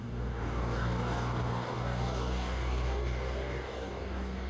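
Engine hum and road noise inside a moving vehicle's cabin, swelling louder about half a second in and easing off slightly near the end.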